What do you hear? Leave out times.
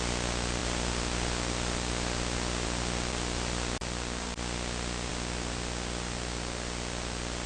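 Analog video static from a tape playing on a VCR-fed monitor.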